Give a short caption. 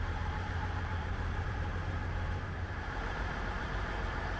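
KiHa 110-series diesel railcar's engine idling while the train stands at a station with its doors open.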